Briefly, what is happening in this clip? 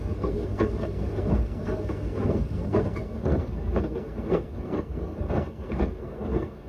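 Miele W1 front-loading washing machine in its wash phase, the drum tumbling the wet load: irregular knocks and splashes of laundry and water falling over a steady low hum.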